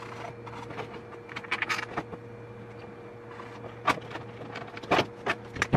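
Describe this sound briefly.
Plastic body covers and parts of a Singer Simple sewing machine being handled and fitted back on, making irregular clicks, knocks and short scrapes.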